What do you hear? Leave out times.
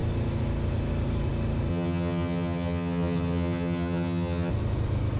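ATV (quad bike) engine running steadily at low speed.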